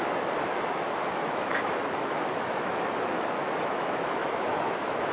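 Steady rushing roar of a large waterfall, an even noise that stays the same throughout.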